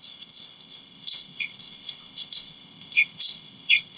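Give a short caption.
Songbird nestling begging at the nest.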